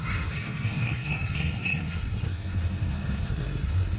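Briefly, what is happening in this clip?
A bird calling: a run of short chirping notes.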